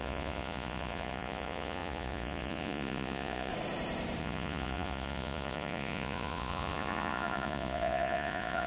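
Steady crowd noise of a busy night market: indistinct chatter of passers-by over a low rumble, with voices growing louder near the end.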